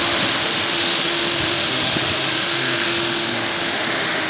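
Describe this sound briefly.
A vehicle engine running steadily under an even hiss of street noise.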